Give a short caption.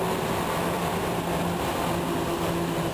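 Freight train hauled by two Spoornet electric locomotives passing close by.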